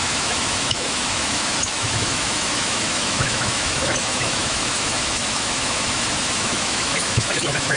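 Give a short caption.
A fan blowing: a steady rush of air noise, with a few faint taps from work at the bench.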